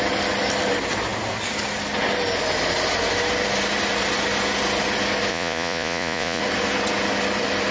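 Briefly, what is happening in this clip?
A heavy truck's engine running steadily with a constant hum.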